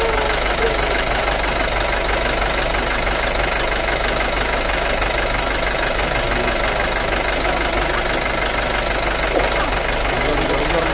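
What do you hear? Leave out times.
Vehicle engine running steadily at low revs, heard from inside the vehicle, with a deep, even rumble.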